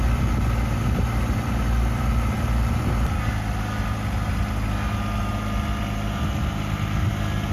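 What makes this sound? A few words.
tractor engine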